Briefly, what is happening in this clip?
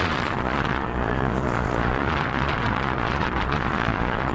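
Steady wind buffeting the phone's microphone, with sea water sloshing around a person wading through the shallows.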